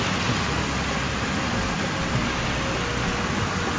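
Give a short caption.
Panjkora River rapids: fast water rushing over boulders, a steady, even rush of whitewater.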